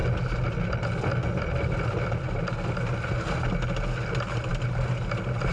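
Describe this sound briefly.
Small steam locomotive running along the track, heard from low on its front end: a steady low rumble with no distinct exhaust beats.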